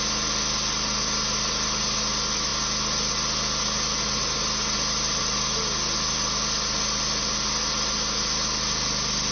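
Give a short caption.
Bandsaw sawmill's gas engine running steadily under load as the blade cuts along a red oak log.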